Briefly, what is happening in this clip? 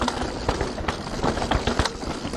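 Santa Cruz Nomad 4 mountain bike riding fast down a rough, rocky dirt trail, heard from the handlebar: tyres crunching over dirt and stones with constant rattling and knocking from the bike over the bumps.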